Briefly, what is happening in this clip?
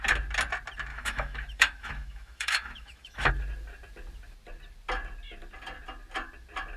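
Irregular sharp clicks and taps, with a few louder knocks, from small feeder birds such as American goldfinches landing on and pecking at a wire-mesh tube seed feeder, picked up close by a camera mounted on the next feeder.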